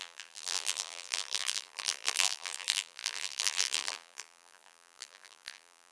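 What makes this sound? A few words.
plastic bag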